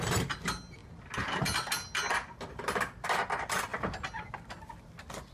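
Wooden yard gate with a metal frame being worked by hand: its metal latch and bars clank and scrape in a string of short bursts, dying away about four seconds in, with one more knock near the end.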